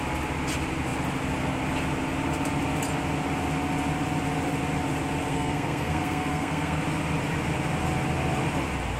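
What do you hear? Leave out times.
Inside the cabin of a Mercedes-Benz O405G articulated bus.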